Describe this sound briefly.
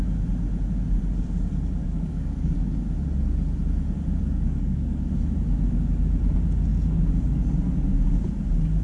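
Steady low rumble of a 2019 Ram Power Wagon's 6.4-litre HEMI V8 and tyres driving along a dirt jeep trail.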